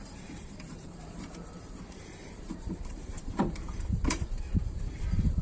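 Metal handling noise as a brake caliper is held on the hub and its mounting bolt is fitted by hand: two sharp clicks about three and four seconds in, then a few soft knocks.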